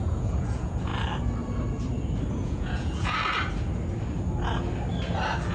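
Scarlet macaws squawking: one loud, harsh squawk about two and a half seconds in, with a few fainter squawks before and after it.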